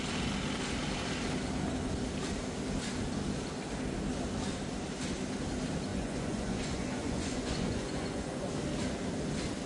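Steady, loud mechanical noise: a continuous rumble with a low hum and occasional faint clicks.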